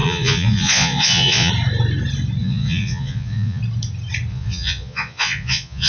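A hand rubbing across a plastic-covered sheet to wipe off marker writing, making short scraping strokes that come in quick succession near the end. Three sharp clicks come about half a second in, over a steady low hum.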